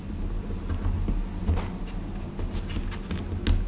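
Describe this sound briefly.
Hands handling a small soldered circuit board and its battery lead: scattered light clicks and taps, about five sharper ones spread through, with soft rustling between.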